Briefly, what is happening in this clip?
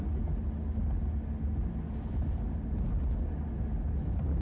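Steady road and engine rumble inside a moving Honda minivan's cabin, with a woman crying: several drawn-out, wavering wails and sobs over the noise.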